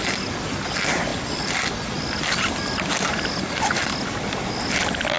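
Outdoor rural ambience: a faint steady high-pitched tone runs throughout, with short hissy noises recurring about every half second to second and clustering near the end.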